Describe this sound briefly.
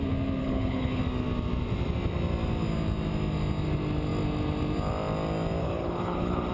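A motor vehicle's engine running hard through a series of bends, its pitch repeatedly falling as it slows and rising as it accelerates.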